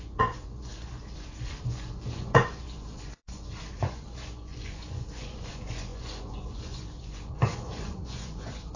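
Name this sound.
spoon and bowl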